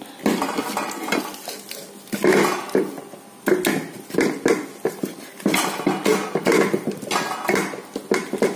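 Hand mixing raw chicken pieces into a wet tomato-and-onion marinade in a bowl, with irregular knocks and scrapes as the pieces are pressed and turned against the bowl.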